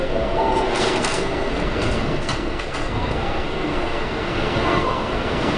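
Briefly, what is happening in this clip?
Electric train running on the adjacent track, heard from inside a train carriage: a deep rumble with sharp wheel clicks and clacks, and a faint motor whine rising in pitch now and then.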